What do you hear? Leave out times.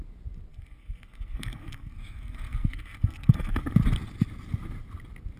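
Skis sliding and scraping over snow with wind rushing past, a low, uneven noise full of short scrapes.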